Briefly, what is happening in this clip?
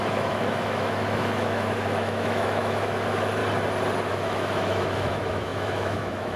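New Holland Versatile 9684 four-wheel-drive tractor running steadily under load while pulling a ripper through the soil. The sound is its Cummins 855 cubic inch six-cylinder diesel.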